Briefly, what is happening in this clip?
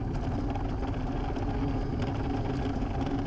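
Radio-controlled scale truck driving on pavement: a steady whine from its electric motor and gears, with tyre and rolling noise.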